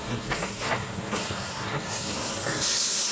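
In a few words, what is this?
compressed air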